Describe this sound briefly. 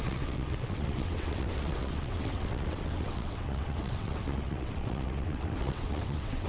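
Steady wind rushing over the microphone of a GoPro action camera on a moving car, heaviest in the low end, with road noise underneath.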